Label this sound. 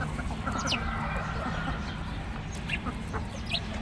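rooster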